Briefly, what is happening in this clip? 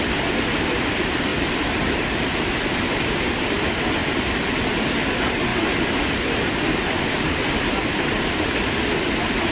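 Sakura-no-taki waterfall pouring over a rock ledge into a churning plunge pool: a steady, even rush of falling water.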